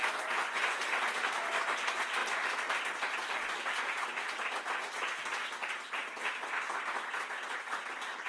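Audience applauding steadily after a live performance, many hands clapping together.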